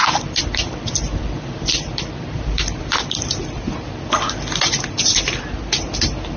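Thin clear plastic snack container being handled and pried open: an irregular scatter of sharp plastic clicks and crackles.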